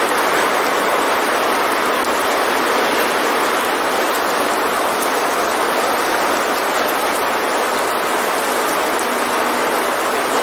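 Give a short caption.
Steady, unbroken hiss of noise, even in level throughout, with little bass: a masking track of the kind subliminal audio uses to cover faint affirmations.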